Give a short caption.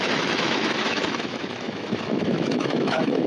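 Hunter River floodwater rushing and churning in turbulent eddies, a steady rushing noise.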